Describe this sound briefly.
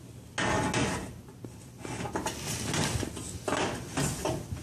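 Thin sheet-metal terminal-block cover on the back of an electric range being handled and fitted into place: irregular metallic clatter, scraping and clicks.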